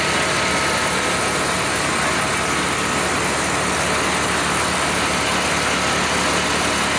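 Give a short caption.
Small lawn mower engine on a homemade pull-behind mower deck running steadily, turning the blade, with a steady high whine over the engine note.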